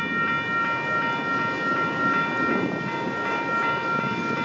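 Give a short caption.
Freight train of empty autorack cars rolling past, with the rumble and clickety-clack of steel wheels on rail and a steady high-pitched squeal of several tones from the wheels throughout.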